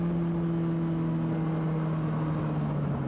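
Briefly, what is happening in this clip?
Mazda Miata MX-5 NA's four-cylinder engine heard from inside the cabin at track speed.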